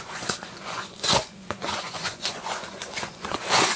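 Cardboard shipping box being opened and its packaging handled, giving a string of crinkling, tearing and crunching noises. The loudest crunches come about a second in and again near the end.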